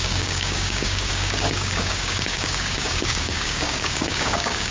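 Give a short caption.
Steady rain: many separate drops tapping at irregular moments over a constant hiss, with a low rumble underneath.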